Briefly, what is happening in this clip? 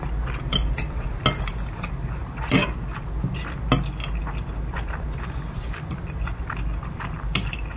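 Close-up eating sounds: chewing stir-fried ramen, with metal chopsticks clicking and scraping against a ceramic bowl.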